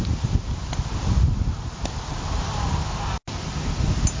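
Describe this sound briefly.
Wind buffeting the camera microphone as a steady low rumble.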